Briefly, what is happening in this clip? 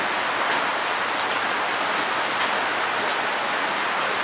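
Steady rain falling, its drops splashing on a wet concrete floor.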